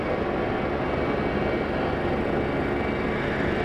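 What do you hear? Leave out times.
Four Pratt & Whitney F117-PW-100 turbofans of a C-17A Globemaster III running at high power on the takeoff roll.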